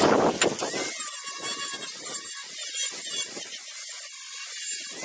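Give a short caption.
Angle grinder with a flap disc sanding the edge of a steel bar.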